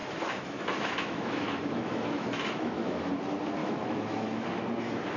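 Vintage electric tram running slowly along street track, heard from inside its wooden front cab: a steady low hum with rattling, and a few sharp clicks from the wheels on the rails.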